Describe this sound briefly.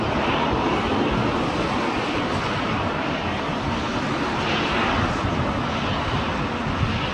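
Boeing 737-800's CFM56 jet engines running as the airliner rolls along the runway: a steady, loud rushing roar.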